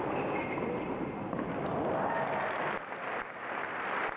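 Crowd applauding at the end of a point in a tennis match: a dense clatter of many hands clapping, swelling about two seconds in before thinning out.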